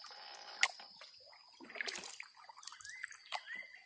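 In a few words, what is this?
canoe paddle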